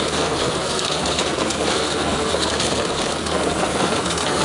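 Steady heavy rain with a dense patter of drops striking close by.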